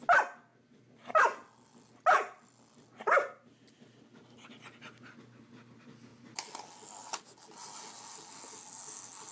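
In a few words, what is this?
dog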